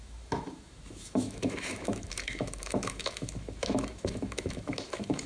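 A silicone spatula stirring glue slime with activator in a glass bowl: quick, irregular wet squishing and clicking against the glass, starting about half a second in. The glue is turning stringy and slimy as it mixes.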